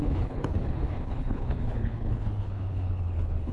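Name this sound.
motorcycle engine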